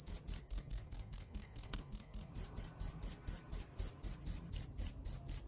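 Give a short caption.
Cricket chirping.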